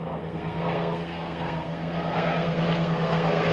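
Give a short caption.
The piston V-12 engines of a Supermarine Spitfire Mk IX (Rolls-Royce Merlin) and a Curtiss P-40 Warhawk (Allison) flying in formation, a steady engine drone that grows louder throughout as the pair approaches.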